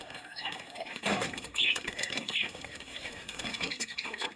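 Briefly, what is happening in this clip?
Caged budgerigars and a cockatiel.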